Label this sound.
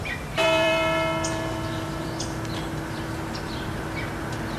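bell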